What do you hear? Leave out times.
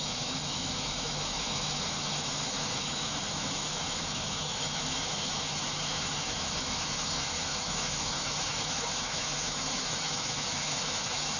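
Thin slices of meat sizzling in sukiyaki sauce in a frying pan: a steady hiss that grows gradually louder as more slices go in and the pan heats. A few short clicks from the chopsticks tapping the pan.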